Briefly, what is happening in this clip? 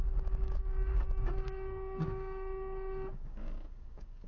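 A vehicle horn held in one long steady note.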